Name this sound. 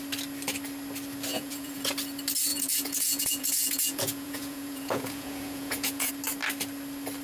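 tile tools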